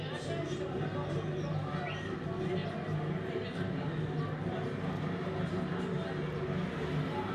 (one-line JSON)
{"title": "Ujezd, Phone Booth", "date": "2011-05-18 09:17:00", "description": "VNITRUMILIMETRU\nIts site-specific sound instalation. Sounds of energic big cities inside bus stops and phone booths in small town.\nOriginal Sound of Istambul by\nAdi W.", "latitude": "49.47", "longitude": "17.12", "altitude": "223", "timezone": "Europe/Prague"}